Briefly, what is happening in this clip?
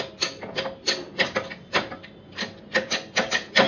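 Steel parts on a hydraulic press bed being worked.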